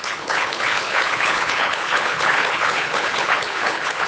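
A large audience applauding, many hands clapping together at a steady level.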